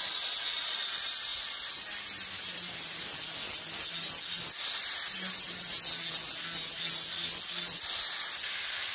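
Handheld angle grinder with an abrasive disc grinding a forged steel axe head: a steady high hiss of disc on metal over the thin whine of the grinder's motor.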